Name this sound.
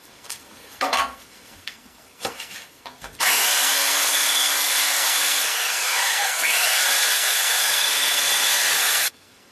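belt sander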